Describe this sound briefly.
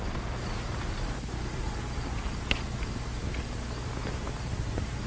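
Steady hiss and low hum of an old film soundtrack.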